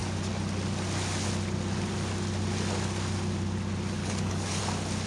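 Boat under way: a steady engine hum with water rushing along the hull and wind on the microphone.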